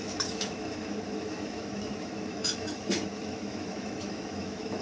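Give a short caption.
Steel ladle stirring and scraping a steel pan of thick ragi mixture, with scattered sharp clinks of metal on metal.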